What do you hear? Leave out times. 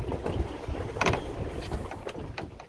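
Small boat at sea: a steady low rumble of wind and water, broken by about six sharp knocks and clicks.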